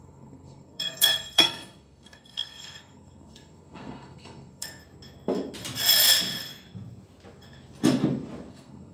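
Steel parts of a Honda CD motorcycle's front fork clinking and clanking as they are handled: a string of sharp metal knocks, with a longer metallic rattle about five and a half seconds in.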